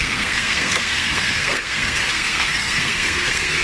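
Hail and heavy rain pelting down onto grass and pavement: a steady hiss of falling stones and water.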